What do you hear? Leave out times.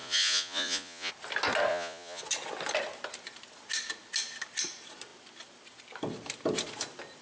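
Metal clinks, knocks and scrapes of a brake caliper and hand tools being worked, including a C-clamp being wound against the old pad to push the caliper piston back.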